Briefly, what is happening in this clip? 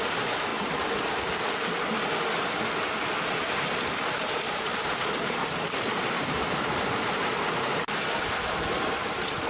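Ocean waves breaking and washing ashore.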